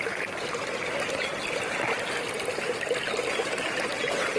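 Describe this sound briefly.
A shallow woodland stream trickling and gurgling steadily over twigs and moss.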